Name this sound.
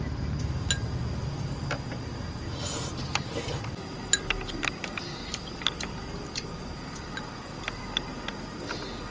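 chopsticks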